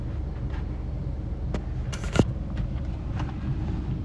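Steady low background rumble, with a couple of faint short clicks about two seconds in.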